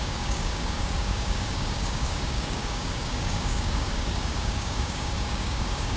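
Outdoor ambience: a steady background hiss and low rumble, with faint, short, high chirps from small birds about once a second.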